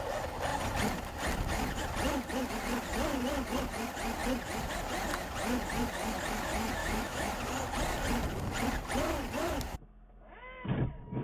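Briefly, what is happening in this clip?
Traxxas UDR RC truck driven hard over dirt, heard from a camera mounted on its chassis: the electric motor whines up and down in pitch over a constant rush of wind, tyres and spraying dirt.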